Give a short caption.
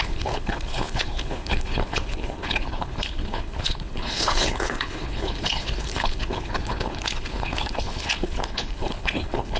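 Close-up eating of braised river snails: the meat is sucked and slurped from the shells now and then, amid a steady run of small shell clicks and chewing.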